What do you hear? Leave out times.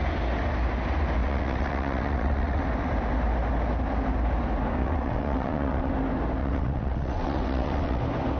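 Busan Metro Line 2 subway train running, a steady rumble of wheels on the rails.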